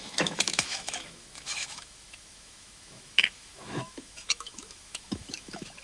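A scattering of small irregular clicks, taps and scrapes, the loudest cluster about half a second in.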